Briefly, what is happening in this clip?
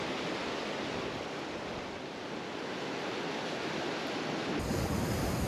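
Ocean surf surging and breaking against shoreline rocks, foaming water washing steadily.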